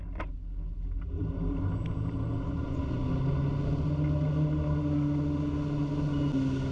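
Wake boat's inboard engine running under load, its pitch stepping up about three seconds in and again near the end as it pulls the surfer up out of the water, with a couple of short knocks at the start.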